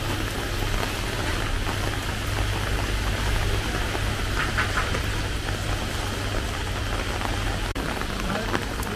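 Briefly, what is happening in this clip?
Steady rain falling, over a low steady hum.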